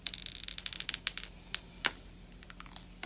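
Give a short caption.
Clear plastic protective film being peeled off the back of a new phone.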